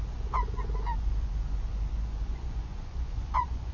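Common toads calling in the water: short croaks, three in quick succession about half a second in and one more near the end, over a steady low rumble.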